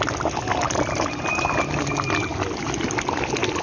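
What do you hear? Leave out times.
A large pan of beef curry bubbling over a wood fire, with many small irregular pops.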